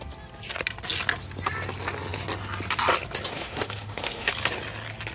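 An irregular clatter of sharp clacks and knocks over a low steady hum, starting about half a second in.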